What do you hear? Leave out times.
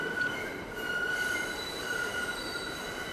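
New York City Subway train running through an underground station, its steel wheels squealing over a steady rumble.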